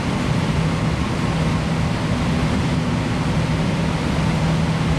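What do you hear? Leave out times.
Inside a moving BART Fleet of the Future train car: a loud, steady rumble and roar of the wheels on the rails.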